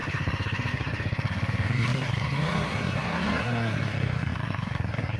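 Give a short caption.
Royal Enfield Thunderbird 350's single-cylinder engine starting up and idling through its stock silencer, with a few short throttle blips that raise the pitch briefly.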